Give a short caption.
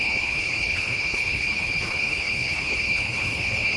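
A chorus of crickets trilling at night, a steady high-pitched tone.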